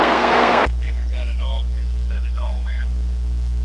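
CB radio receiver: the static hiss of an open channel cuts off abruptly about a second in as the other station stops transmitting, leaving a steady mains hum with a faint voice underneath.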